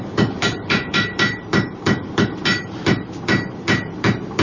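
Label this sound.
anvil hammering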